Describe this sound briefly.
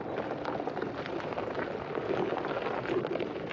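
Golf cart tyres crunching over loose gravel as the cart rolls toward the camera, a dense crackle of small pops that grows louder as it comes close.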